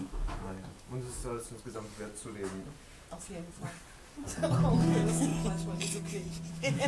Westtünnen, Hamm, Germany - Anna's Songs...
…and continuing till dawn…
more songs at